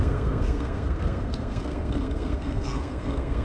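Steady, fluttering low rumble of wind and road noise on a handlebar-mounted camera's microphone while riding a road bicycle, with a couple of faint clicks partway through.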